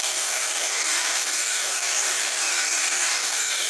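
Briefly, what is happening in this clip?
Scraping strokes of a putty knife spreading wood filler over a pine board.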